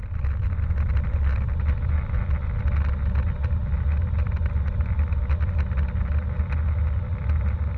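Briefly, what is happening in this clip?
Cabin noise of an Airbus A320 taking off: a loud rumble with rapid rattling from the wheels on the runway.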